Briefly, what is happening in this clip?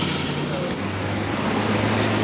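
Street traffic.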